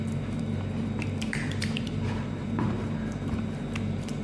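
Silicone spatula stirring a wet yogurt marinade in a ceramic bowl: quiet wet stirring with a few light clicks of the spatula against the bowl.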